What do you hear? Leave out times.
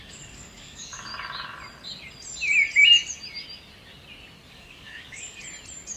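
Birdsong: birds chirping and calling.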